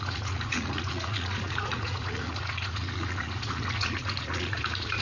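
Thick beef-and-cabbage curry bubbling and sizzling in a karahi as its gravy cooks down with the meat nearly done, with a few sharp pops, over a steady low hum.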